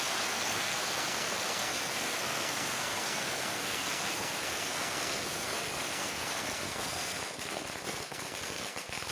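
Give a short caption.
Long strings of red firecrackers going off on the pavement.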